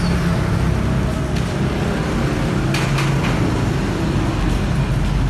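Aftermarket electric tailgate on a Honda CR-V closing under power, its drive running with a steady low hum. There are a couple of short clicks about three seconds in, and a sharp click near the end as the tailgate shuts and latches.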